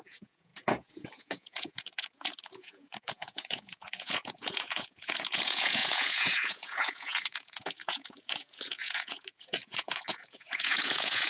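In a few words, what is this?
card pack wrapper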